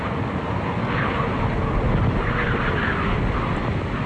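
Steady low rumbling outdoor noise, with faint higher chirp-like sounds through the middle.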